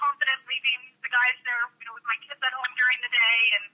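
Only speech: a woman speaking in a voicemail message, over a telephone line that cuts off the low and high end of her voice.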